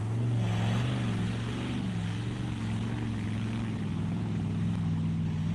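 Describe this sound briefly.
Mega truck's big engine running and revving through a mud bog, its pitch rising and falling, with bursts of rushing mud and water spray.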